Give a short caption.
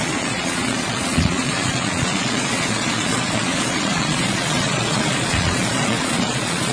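Pork belly slices sizzling steadily in a griddle pan on a portable tabletop stove.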